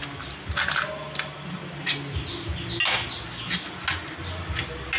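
Irregular light clicks and taps of cable plugs and leads being handled at a set-top receiver box, one louder click about two and a half seconds in, over a faint low hum.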